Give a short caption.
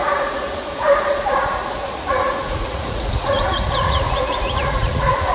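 Russian hounds giving voice on the trail, distant, in a run of long drawn-out baying notes one after another.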